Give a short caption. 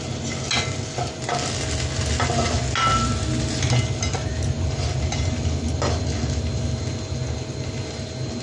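Wooden spatula scraping and knocking in a frying pan as fried chicken pieces are pushed out onto a plate. A handful of sharp knocks are spread through it over a steady low hum.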